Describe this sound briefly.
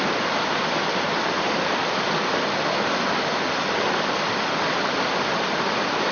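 Steady rush of a mountain stream flowing over rocks.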